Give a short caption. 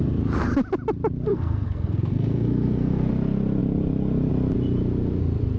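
Scooter engine running at low speed in stop-and-go motorbike and car traffic, a steady low rumble.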